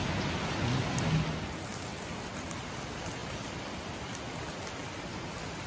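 Noodles slurped and chewed for about the first second and a half, then a steady, even hiss.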